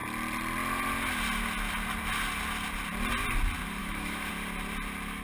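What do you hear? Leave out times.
Honda Africa Twin adventure motorcycle's engine running at low trail speed on a rocky dirt track, its pitch rising and falling again and again as the throttle is opened and closed.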